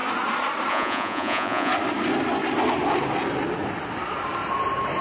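Twin jet engines of an F-15C Eagle fighter running at high power during a demonstration pass, heard as a loud, steady rush of jet noise. A thin steady whine joins in during the last second or so.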